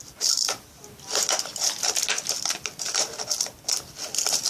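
Hands fitting a plastic tag onto a squishy toy: irregular crinkly rustling with small clicks, a brief pause about a second in.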